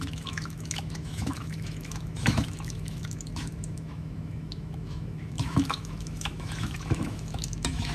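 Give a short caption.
Raw baby octopus in marinade being tossed and stirred with silicone-tipped tongs in a stainless steel bowl: irregular wet squelches and light clicks, over a faint steady low hum.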